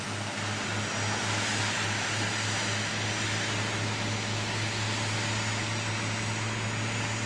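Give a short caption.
A-10 Thunderbolt II jets running up their TF34 turbofan engines on the ground.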